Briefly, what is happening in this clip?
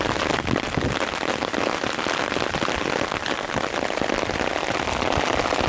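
Hailstorm: hail and rain falling in a dense, steady patter of countless small hits.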